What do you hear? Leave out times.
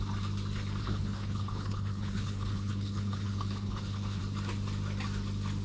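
Aquarium pump humming steadily at a low pitch, with water bubbling and trickling in the tank.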